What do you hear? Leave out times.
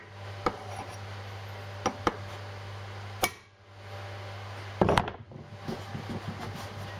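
Hammer blows on a cold chisel splitting a steel bearing collar, already ground nearly through, off a Land Rover Series front half shaft.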